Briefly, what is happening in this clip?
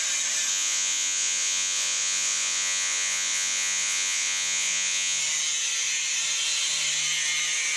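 Scattered knocks and clatter.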